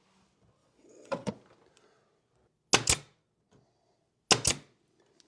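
Pin nailer firing three times, about a second and a half apart, driving 1-inch pins through the tops of oak balusters into the handrail. Each shot is a sharp double snap.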